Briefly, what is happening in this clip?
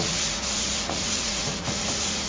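Paper towel rubbing vegetable oil around the inside of a cast iron skillet: a steady scratchy wiping, broken by a few light knocks. This is the oil coat applied to the seasoning after cleaning.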